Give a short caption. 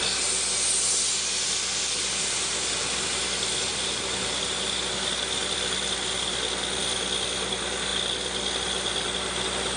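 Truck-mounted borewell drilling rig at work: its engines and air compressor run with a steady drone while compressed air hisses out at the bore.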